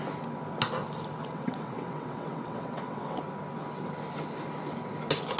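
Cutlery clinking lightly on a plate: a few faint clicks, the sharpest pair about five seconds in.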